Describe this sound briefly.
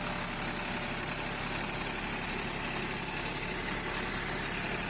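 Deutz-Fahr Agromaxx 4055E tractor's diesel engine running steadily while pulling a rigid cultivator in low third gear and four-wheel drive.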